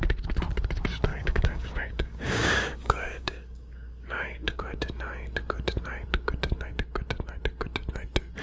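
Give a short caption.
Close-up mouth sounds right on a foam-covered microphone.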